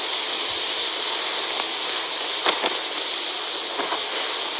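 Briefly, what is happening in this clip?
Typhoon wind and driving rain: a loud, steady rushing noise.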